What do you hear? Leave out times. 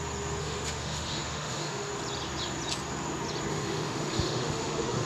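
Distant SD80 diesel locomotive leading a loaded iron-ore train, its low engine drone growing steadily louder as the train approaches. A few short high chirps sound over it.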